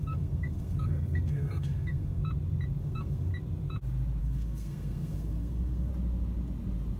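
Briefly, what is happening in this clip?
Road and engine rumble inside a moving car's cabin.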